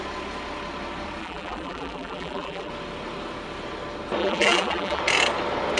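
A flatbed truck carrying a shipping container, running with a steady noise. About four seconds in, a few short, sharp bursts of noise start.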